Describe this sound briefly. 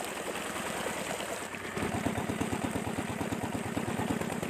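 Miniature model diesel engine water pump running with a fast, steady putter.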